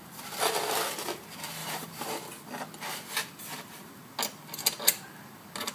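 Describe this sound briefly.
Workshop handling sounds: an aluminum plate rubbing and sliding on a wooden board.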